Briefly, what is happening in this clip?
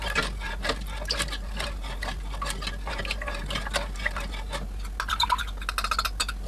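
A metal spoon stirring and scraping in a pressure-cooker pot of nihari as cornflour slurry is poured in, with irregular clinks against the pot's sides and bottom. The stirring keeps the thickening stew from sticking and burning at the bottom.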